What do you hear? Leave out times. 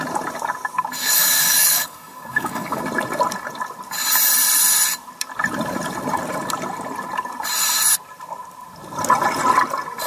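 Underwater scuba breathing through a demand regulator: a short hiss on each inhale.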